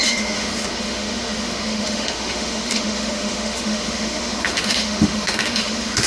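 Light clicks and taps of needle-nose pliers being handled on the plastic chassis and wiring of an RC crawler, with a few sharper metallic clatters about four and a half to six seconds in. A steady low hum runs underneath.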